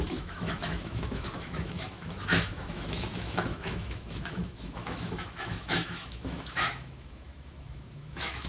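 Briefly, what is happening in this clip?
Miniature schnauzer mix panting during rough play with a cat, with scattered short scuffling sounds from paws and bodies on the bedcover.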